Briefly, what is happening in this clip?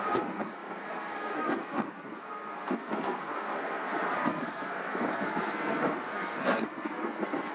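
Lockheed Martin F-35A fighter's single Pratt & Whitney F135 jet engine at taxi power: a steady loud rushing roar.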